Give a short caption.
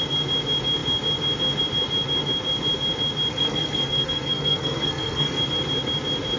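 A smoke alarm sounds a steady, shrill high tone, set off by smoke from the factory oil burning off a new gas furnace on its first firing.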